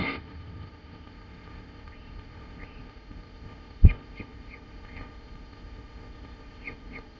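Scattered short bird chirps over a steady low hum, with a single sharp thump about three and a half seconds in.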